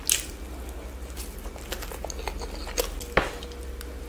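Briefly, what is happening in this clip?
Close-miked eating sounds of a person working through saucy stir-fried noodles and fried chicken lollipops. Many short, sharp bites and chewing smacks come at irregular intervals throughout, over a steady low hum.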